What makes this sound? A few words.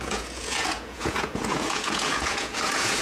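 paper packaging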